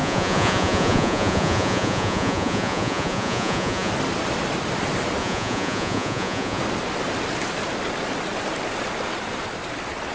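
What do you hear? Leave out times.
Sea surf breaking on a sandy beach.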